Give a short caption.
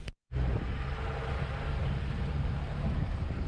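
Safari canter driving along a dirt forest track, heard from inside its open-sided cabin: a steady engine rumble with road and rattle noise.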